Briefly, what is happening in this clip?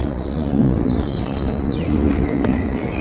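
Outdoor ambience: a steady low rumble with several small birds chirping and twittering throughout.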